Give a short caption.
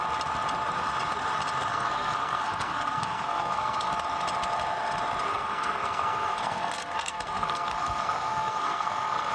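Electric toy train running on tinplate track, heard close up: a steady motor and gear whine over the rumble of wheels rolling on the rails.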